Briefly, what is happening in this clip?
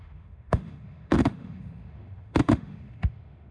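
Aerial firework shells bursting in a professional display.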